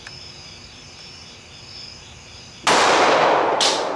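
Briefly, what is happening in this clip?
Crickets chirring steadily.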